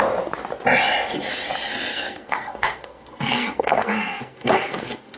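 Two people eating Buldak fire noodles fast: slurping and chewing, with noisy breaths and throat sounds from the spice. There are several sharp clicks of chopsticks and cup rims.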